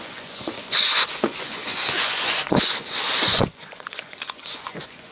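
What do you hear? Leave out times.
Two pugs play-fighting right at the microphone: scuffling and mouthing noises with rustling.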